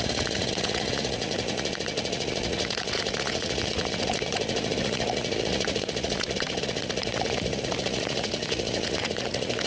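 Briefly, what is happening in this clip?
Rotax DD2 125 cc two-stroke kart engine running under way in heavy rain, with rain spattering on the onboard camera.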